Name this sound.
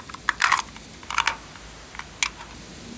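plastic box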